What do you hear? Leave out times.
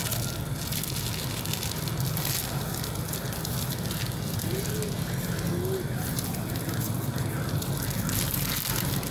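Thin plastic bag crinkling and crackling in irregular bursts as it is wrapped and tied by hand around a cutting's root ball, over a low steady hum.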